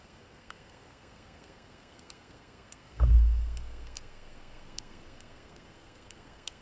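A sudden heavy, very low thump about three seconds in, dying away in a rumble over about two seconds, over faint, sparse high ticks.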